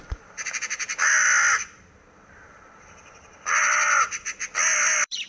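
A crow-family bird calling: a quick rattle of clicks running into a harsh, drawn-out call about half a second in, then two more harsh calls close together near the end.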